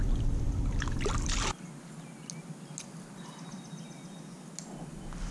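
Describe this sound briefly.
Water sloshing and splashing as a small fish is released by hand into the water, over a heavy low rumble.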